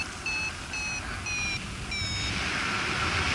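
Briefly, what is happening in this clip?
A paraglider's variometer beeping in runs of short, quick, rising-pitched chirps, which signals that the glider is climbing. The beeps pause now and then. Wind rushes on the camera microphone throughout.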